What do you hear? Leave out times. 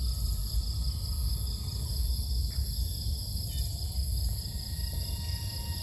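Steady, high-pitched chorus of insects, several unbroken shrill tones sounding together, over a low rumble.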